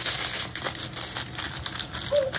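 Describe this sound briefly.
Crinkling and rustling of small plastic bags of diamond-painting drills being handled.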